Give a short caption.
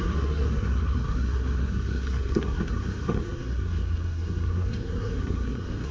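Stels Guepard 850 ATV's engine running steadily at a loud, constant level while being ridden off-road, with a deep low rumble and an occasional brief knock.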